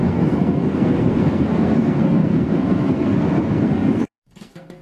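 Passenger train in motion, heard from inside the car: a steady, loud rumble of wheels on rail. It cuts off abruptly about four seconds in.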